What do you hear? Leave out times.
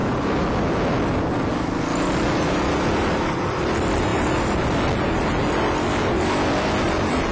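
Dirt bike engine running steadily along a trail, heard from the rider's helmet-mounted camera with rushing noise over it; the engine note drifts up and down with the throttle.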